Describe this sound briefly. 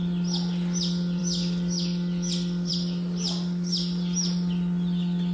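Newly hatched chicks peeping inside an egg incubator.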